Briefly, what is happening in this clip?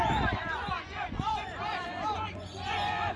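Players' and onlookers' shouts and calls across an outdoor soccer pitch, distant and unintelligible.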